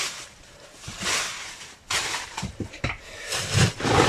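Papery crackle and rustle of an empty wasps' nest being pulled apart and crumbled by hand, in several short bursts.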